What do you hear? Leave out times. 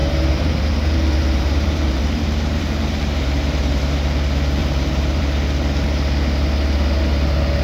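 SANY hydraulic excavator's diesel engine running steadily, its pitch shifting slightly as the machine works, over a deep low rumble.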